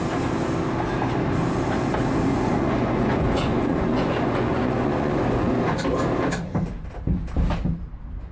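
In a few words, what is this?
gutter machine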